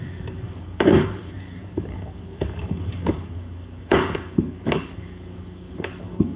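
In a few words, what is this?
rivet gun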